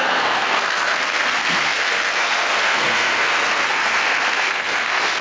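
Theatre audience applauding: dense, steady clapping.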